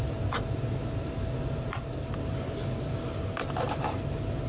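Glock magazines being slid into a Kydex double magazine pouch: a few light plastic clicks and scrapes, one sharp click about one and a half seconds in, over a steady low hum.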